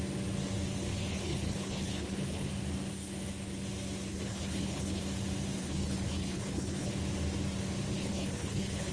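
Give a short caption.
Steady hiss of an air spray gun laying down automotive clear coat, over a steady low machine drone.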